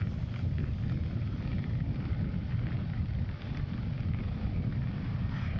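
Motorcycle on the move at a steady cruising speed: engine running with a steady low rumble of road and wind noise on the handlebar-mounted microphone.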